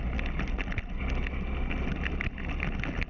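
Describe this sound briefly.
Pit bike's small single-cylinder engine running hard while riding a dirt track, with wind buffeting the bike-mounted microphone and frequent short knocks and rattles throughout.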